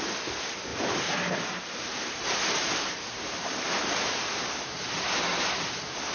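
Beanbags rustling as people settle and shift in them, the bead filling hissing in repeated swells.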